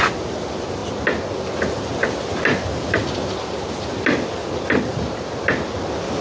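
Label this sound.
knife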